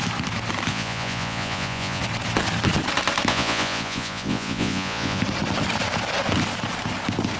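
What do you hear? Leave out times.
Blank small-arms and machine-gun fire: rapid bursts and scattered shots all through. Underneath, a vehicle engine runs steadily close by.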